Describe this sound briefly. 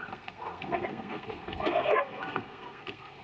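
A group of dogs play-fighting.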